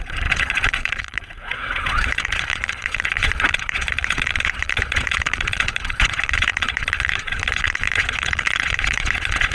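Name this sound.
RC car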